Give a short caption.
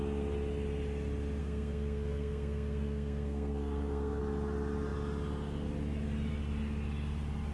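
Cessna 172's piston engine and propeller droning steadily in flight, heard inside the cabin.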